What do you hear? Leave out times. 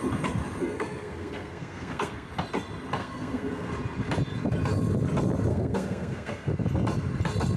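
Green Line Express passenger coaches running past close by, a steady rumble with a clatter of wheel clicks over the rail joints.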